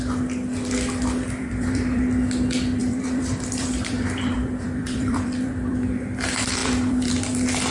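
Close-miked eating and food-handling sounds: wet squishing and crackling as leafy greens are handled and put in the mouth, loudest about six and a half seconds in. A steady low hum runs underneath.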